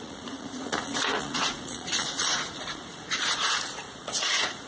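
Sheets of paper rustling and crinkling as loose pages are handled and shuffled, in a run of short rustles.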